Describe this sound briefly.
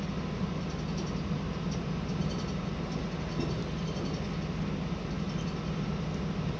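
Cabin noise inside a Northern Ireland Railways CAF 3000 class diesel multiple unit running at speed: a steady low rumble of the train in motion, with an occasional click.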